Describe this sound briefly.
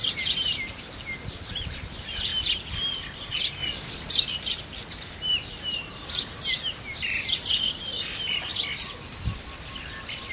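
Many small birds chirping and calling without a break.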